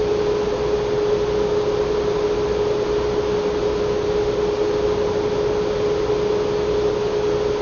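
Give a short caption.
Steady electrical hum: one unchanging tone with a fainter higher one above it, over a constant background hiss.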